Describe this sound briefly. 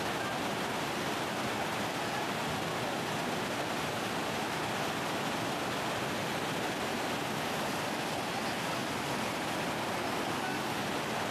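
Waterfall on a whitewater river pouring over a boulder drop into a churning pool: a steady, unbroken rush of falling water.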